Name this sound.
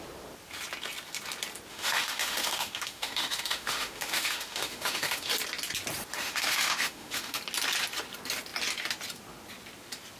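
aluminium foil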